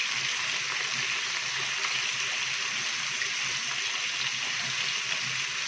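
Raw chicken pieces sizzling steadily in hot oil in a frying pan as they sear and brown, a constant crackling hiss of oil spattering around the meat.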